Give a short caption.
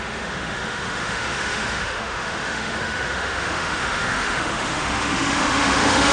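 Steady road traffic at a city intersection, with a Mitsubishi Fuso Canter light box truck driving past close by.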